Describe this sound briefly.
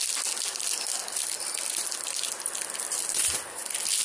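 Plastic courier mailer bag being torn open and crinkled by hand: a continuous run of crackly rustling and ripping, with one louder crackle late on.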